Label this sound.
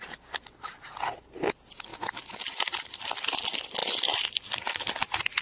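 foil wrapper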